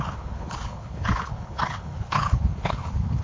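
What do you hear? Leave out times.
Hoofbeats of a grey horse cantering on a sand arena surface, a steady run of regular strikes.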